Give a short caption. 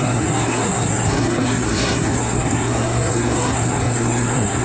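Steady low hum with a thin, unchanging high-pitched whine, and faint rustling of stiff fabric and crinoline being handled.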